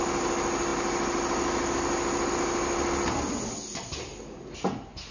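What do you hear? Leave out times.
Multihead computerized leather sewing machine running, a steady motor hum with a held whine.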